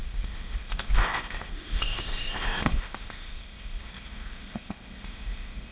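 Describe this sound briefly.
Mountain bike running fast down a dirt singletrack: tyres rumbling and crunching over the trail and wind buffeting the microphone, swelling and easing with speed. Sharp knocks and rattles come from bumps in the trail.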